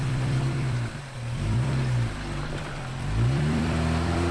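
Jeep Wrangler engine revving under load as the Jeep crawls up a rock ledge, the pitch rising and falling in three surges of throttle.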